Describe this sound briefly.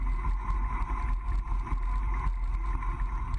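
Riding a mountain bike: steady wind rumble on the action camera's microphone with tyre and road noise and small irregular rattles from bumps in the street surface.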